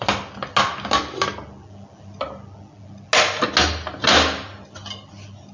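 Pressure cooker lid being unlocked and lifted off, its pressure already released: a quick run of sharp metal clicks and scrapes, then several louder metal clanks a little over three seconds in as the lid comes free.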